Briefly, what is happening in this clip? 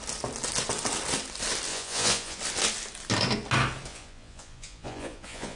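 Small clear plastic bags of camera mounts crinkling as they are handled and set on a table, with the cardboard accessory box being moved.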